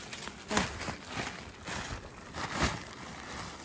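Thin plastic shopping bag crinkling and rustling as it is handled, with a couple of sharper crackles.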